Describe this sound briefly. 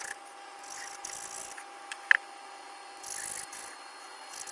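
Scattered small clicks and taps of tiny 1:64-scale model car parts, metal wheels and a plastic chassis, being handled and set down on a desk mat.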